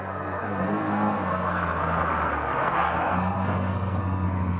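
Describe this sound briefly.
A Moskvich 412 rally car's engine revving hard, its pitch rising and falling again and again as the car is thrown sideways through the corners, with rough tyre and gravel scrape beneath.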